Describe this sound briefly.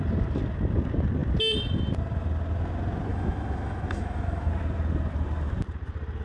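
Motor scooter running along at riding speed, with wind rushing over the microphone.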